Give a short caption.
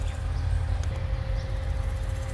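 Outdoor ambience with wind on the microphone.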